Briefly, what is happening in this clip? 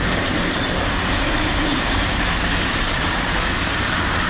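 Hornby model train running steadily round its loop of track, an even rushing noise with no distinct clicks.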